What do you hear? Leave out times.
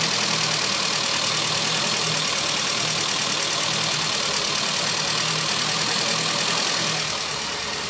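Classic Mini's 998 cc A-series four-cylinder engine idling steadily, recorded close up in the engine bay on its first start-up after ten years of storage.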